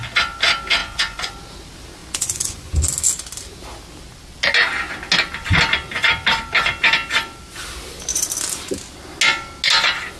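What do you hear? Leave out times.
Rapid metallic clicking and light ringing as black conversion studs and lug nuts are turned by hand on a bare wheel hub.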